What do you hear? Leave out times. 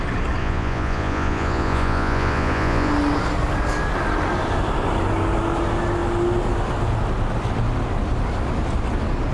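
Steady city traffic noise with a low rumble.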